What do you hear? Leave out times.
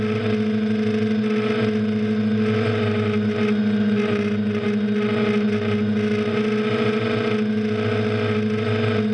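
Quadcopter's electric motors and propellers running steadily in flight, heard from the camera mounted on the aircraft.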